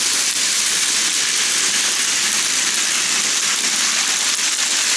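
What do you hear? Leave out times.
Plarail Advance toy trains running on plastic track.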